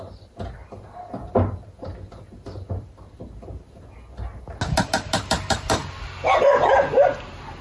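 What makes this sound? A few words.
dog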